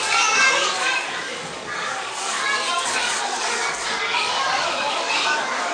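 Many young children's voices chattering and calling out at once, overlapping, in a large hall.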